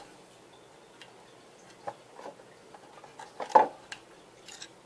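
Scattered small clicks and scrapes of fingers working a CRT's rubber anode cap and its metal clips, trying to squeeze it free, with one louder knock a little before four seconds in.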